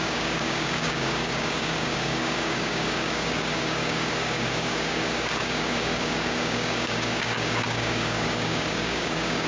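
Steady machine hum with a low pitched drone, with a few light clicks and taps of hand tools on metal bolts in an engine bay, clustered about six and a half to seven and a half seconds in.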